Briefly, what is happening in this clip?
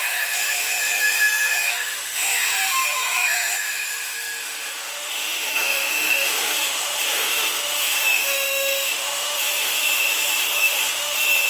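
Handheld angle grinder grinding down the steel rivets on an old truck bonnet panel, its whine sagging and rising as it bites under load.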